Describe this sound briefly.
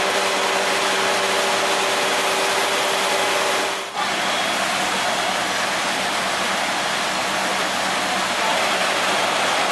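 Fire truck engines running steadily at high revs to drive the pumps feeding the ladder's water stream: a loud, even rush with a steady hum.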